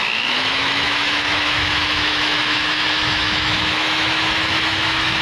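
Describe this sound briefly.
Electric drill boring into a wooden board.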